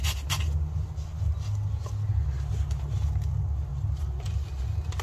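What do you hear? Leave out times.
Red plastic soil scoop scraping and pouring gritty topdressing soil around potted succulents, in a few short rustling bursts with small clicks, over a steady low rumble.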